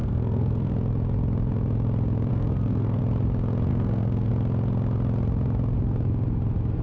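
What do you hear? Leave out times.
Harley-Davidson Breakout's V-twin engine running under way, heard from the rider's seat.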